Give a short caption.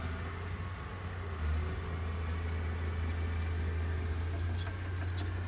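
Diesel engine of heavy earthmoving machinery running steadily, with a strong low hum.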